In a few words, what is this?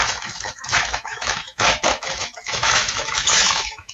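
foil wrapper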